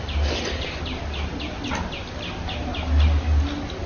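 A bird calling: a quick run of about a dozen short chirps, each sliding downward, about five a second, ending about three seconds in. A low rumble runs underneath.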